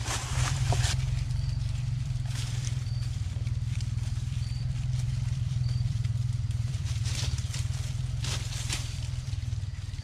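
Goats browsing in dry brush and vines, with brief crackling rustles of twigs and dead leaves at several points. A steady low rumble of wind or handling noise on the microphone runs underneath.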